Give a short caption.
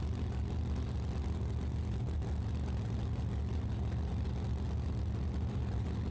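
Top Sportsman drag cars' V8 engines idling loudly and steadily at the starting line.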